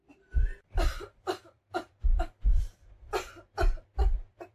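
A woman coughing over and over in a long fit, about two short coughs a second.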